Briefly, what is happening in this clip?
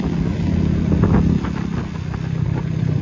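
Motorcycle engines running, the pitch rising and falling as they are revved.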